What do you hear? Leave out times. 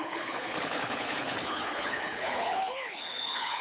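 Volleyball match in a gymnasium: the ball being hit and bouncing on the hardwood floor in scattered sharp thuds, over steady chatter from spectators and players.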